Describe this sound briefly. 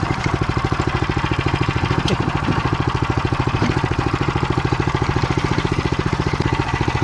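Walk-behind tractor's engine running steadily under load as the machine drives along, with a fast, even firing rhythm. The engine is warm, but the cold transmission turns hard and loads it.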